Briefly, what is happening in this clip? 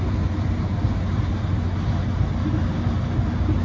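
FrontRunner diesel commuter train running, heard on board as a steady low rumble and hum. It turns abruptly louder.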